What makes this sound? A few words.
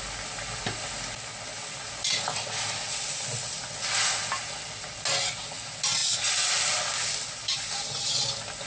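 wok stirring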